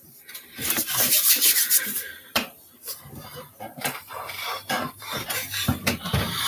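Rubbing and scraping handling noise right on the microphone of the streaming device, with a run of clicks and knocks; the loudest rubbing comes from about a half to two seconds in.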